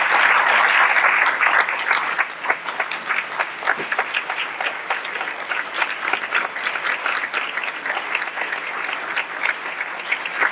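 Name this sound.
applause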